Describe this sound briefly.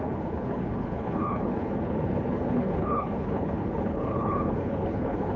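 Diesel engine of a DAF 2800 heavy tractor unit running low and steady as it crawls along hauling a wide load.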